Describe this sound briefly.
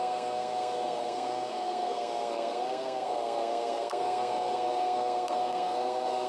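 Engine and propeller drone of a Rans S6 microlight flying overhead.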